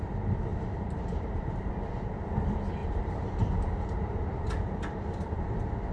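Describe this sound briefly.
Tyne and Wear Metro train running on the rails, heard from on board: a steady low rumble with occasional short clicks from the wheels on the track.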